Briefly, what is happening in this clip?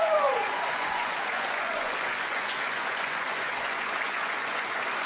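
Audience clapping steadily.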